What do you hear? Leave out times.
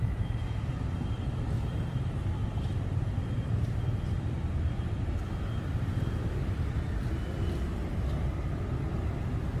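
Steady city street traffic noise, a continuous low rumble of passing vehicles, with a faint, high, intermittent beeping tone through the first part.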